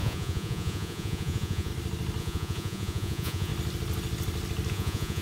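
A faint, steady engine hum, a low rumble with a constant drone above it, from a motor running unseen at a distance.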